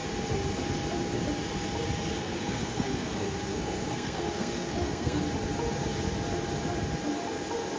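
Jet airliner engines running steadily: an even rushing noise with a constant whine and a low, uneven rumble beneath.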